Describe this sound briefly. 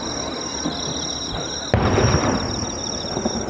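Aerial firework shells bursting.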